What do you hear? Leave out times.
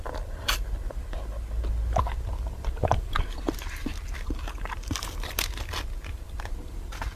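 Close-miked eating sounds: irregular wet mouth clicks and chewing, with sipping through a straw and soft crackling as a spongy cake is handled and pulled apart, over a steady low hum.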